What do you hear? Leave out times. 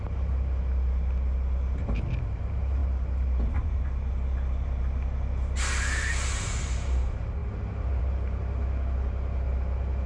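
Dump truck's diesel engine running with a steady low rumble.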